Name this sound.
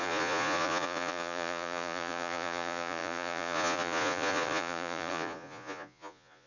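sewing machine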